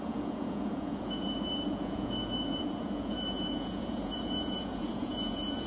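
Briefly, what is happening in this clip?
Class 43 HST power car's MTU diesel engine running as the InterCity 125 approaches, a steady drone with rail noise.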